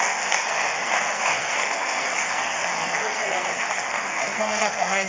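Audience applauding steadily, with a faint voice talking near the end.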